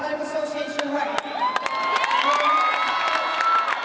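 A group cheering and clapping, with sharp hand claps and several long held whoops that start about one and a half seconds in and stop just before the end.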